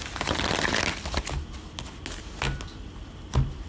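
Oceanic Tarot deck being shuffled, a rapid flutter of cards for about the first second, then a handful of short taps as the cards are split and set down on a cloth-covered table.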